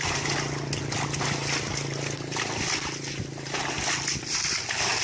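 Muddy water sloshing and splashing as buckets are dipped and emptied in a shallow ditch, over a steady low motor hum that fades out near the end.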